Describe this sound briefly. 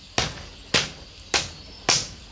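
Wooden club pounding the tops of bamboo fence stakes to drive them into the ground.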